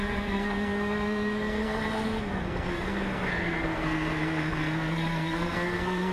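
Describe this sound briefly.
Rotax DD2 kart's 125 cc two-stroke engine at racing speed, heard from on board the kart. Its pitch climbs steadily along the straights and drops sharply several times going into corners.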